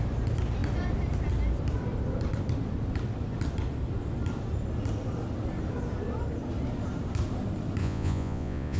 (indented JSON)
{
  "title": "Cl., Medellín, Antioquia, Colombia - Cancha Belén Los Alpes",
  "date": "2021-11-09 16:47:00",
  "description": "Cancha de Baloncesto día nublado.\nSonido tónico: Personas hablando, balones rebotando.\nSeñal sonora: Buses pasando.\nSe grabó con el micrófono de un celular.\nTatiana Flórez Ríos- Tatiana Martinez Ospino - Vanessa Zapata Zapata",
  "latitude": "6.23",
  "longitude": "-75.61",
  "altitude": "1561",
  "timezone": "America/Bogota"
}